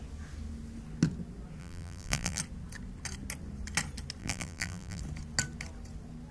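Light, irregular clicks and taps of a plastic CPU cooler fan being handled and its blades nudged round by hand after oil has been put into its motor, a handful at first and then in a quick scattered run for several seconds.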